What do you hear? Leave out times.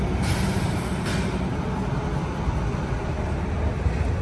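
Scania N94UD double-decker bus running with a steady low rumble.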